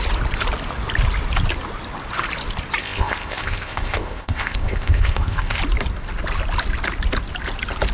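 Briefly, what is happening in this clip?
Double-bladed kayak paddle strokes splashing and dripping in the water beside the hull, with water lapping against the kayak, over a steady low rumble.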